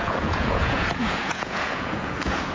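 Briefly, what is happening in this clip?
Ice hockey skates scraping and carving across the ice, with many sharp clacks of sticks on the ice and puck.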